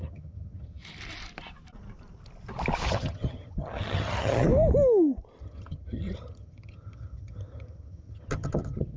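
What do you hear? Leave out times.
A hooked largemouth bass thrashing and splashing at the boat's side as it is fought in and lifted out of the water, with knocks and handling noise from the rod and boat.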